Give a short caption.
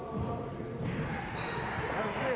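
Basketball being played on a hardwood gym floor: sneakers squeaking in many short squeals, the ball bouncing, and players calling out, all echoing in a large hall.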